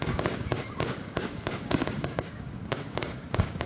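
Aerial fireworks going off in quick, irregular succession: sharp bangs and crackles, several a second, with a deeper boom about three and a half seconds in.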